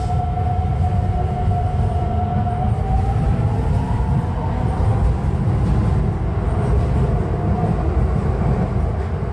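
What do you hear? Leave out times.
Keikyu electric train accelerating.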